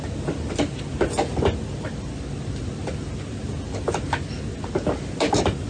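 Scattered faint clicks and taps from a Dirt Devil Breeze upright vacuum being handled and footed at its base while its motor is off, with a sharper pair of clicks about five seconds in.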